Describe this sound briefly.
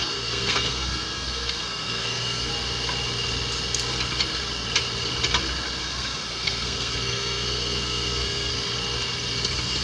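Bobcat E35 mini excavator's diesel engine running steadily under load while the bucket and thumb dig out and pull up a pine stump.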